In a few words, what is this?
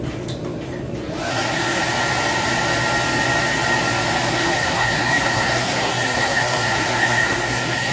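hair dryer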